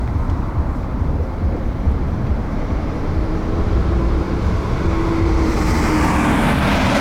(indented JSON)
{
  "title": "Av. Panorama, Valle del Campestre, León, Gto., Mexico - Bulevar Campestre, en el Parque de Panorama durante el primer día de la fase 3 de COVID-19.",
  "date": "2020-04-21 14:55:00",
  "description": "Campestre boulevard in Panorama Park during the first day of phase 3 of COVID-19.\n(I stopped to record while going for some medicine.)\nI made this recording on April 21st, 2020, at 2:55 p.m.\nI used a Tascam DR-05X with its built-in microphones and a Tascam WS-11 windshield.\nOriginal Recording:\nType: Stereo\nEsta grabación la hice el 21 de abril 2020 a las 14:55 horas.",
  "latitude": "21.15",
  "longitude": "-101.70",
  "altitude": "1825",
  "timezone": "America/Mexico_City"
}